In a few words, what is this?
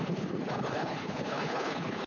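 background noise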